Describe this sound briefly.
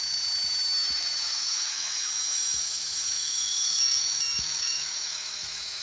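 Align T-Rex 450 Pro DFC radio-controlled electric helicopter flying close and hovering.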